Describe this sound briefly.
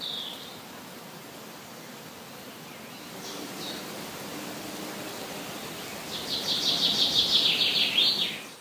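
Woodland birds calling and singing over a steady hiss of outdoor ambience.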